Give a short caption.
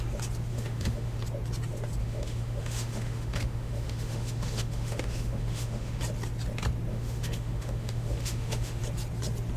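A stack of football trading cards being thumbed through by hand, card stock sliding and clicking in many light, irregular ticks, over a steady low hum.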